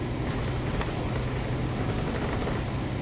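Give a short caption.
Volvo B9TL double-decker bus's diesel engine and drivetrain running under way, heard from inside the bus: a steady low drone.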